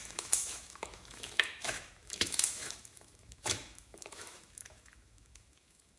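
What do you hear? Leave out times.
Hands squeezing and kneading a large glossy slime mixed with floam beads, making irregular squishes and crackling pops.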